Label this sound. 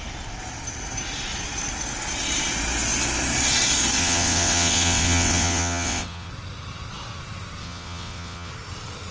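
car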